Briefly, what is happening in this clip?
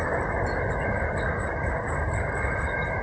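Double-stacked container wagons of a long freight train rolling steadily past, a continuous rumble of wheels on rail.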